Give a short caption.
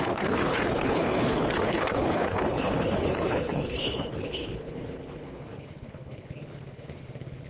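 Wind rushing over the microphone of a camera mounted on a moving scooter.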